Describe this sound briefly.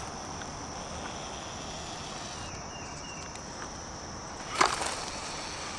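Redcat RC rock crawler's electric motor and drivetrain whining as it works over rock.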